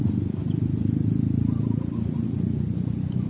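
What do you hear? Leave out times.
Wind buffeting the microphone: a steady, fluttering low rumble.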